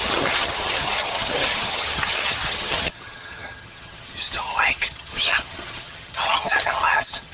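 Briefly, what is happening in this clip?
Footsteps of people walking, with a steady hiss of noise under them.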